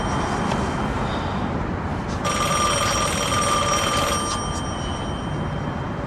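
A faint, steady high-pitched ringing tone with overtones, over a soft hiss. It swells up about two seconds in and fades again about two seconds later.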